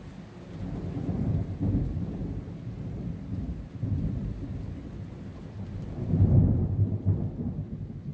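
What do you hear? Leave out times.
Thunder.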